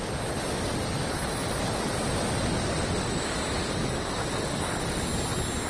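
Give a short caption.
The model Vulcan's four JetsMunt 160 model gas turbines running, heard from a camera on the airframe: a steady rush of jet noise and airflow with a thin high turbine whine.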